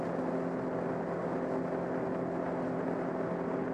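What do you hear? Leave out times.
Sea-Doo GTX 155 personal watercraft running fast, its engine droning at a steady pitch over the rush of jet spray and wind on the microphone.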